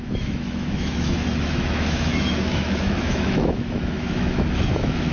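Strong wind blowing across the microphone in a steady rush, with a constant low hum underneath.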